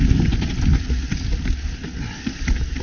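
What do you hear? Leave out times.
Mountain bike riding down a dirt forest trail: tyres rolling and the bike rattling over the ground.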